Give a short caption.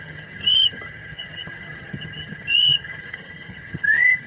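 Hen clucking among peeping chicks, with scattered sharp clicks.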